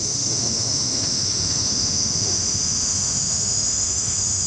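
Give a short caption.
Insect chorus.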